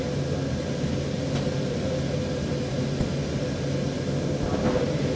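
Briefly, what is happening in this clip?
Steady machinery hum: a low drone with a fainter higher whine and an even background noise that does not change.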